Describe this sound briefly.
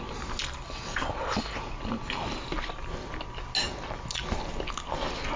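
Close chewing and mouth sounds of two people eating rice mixed with fish soup by hand, with scattered small wet clicks and smacks.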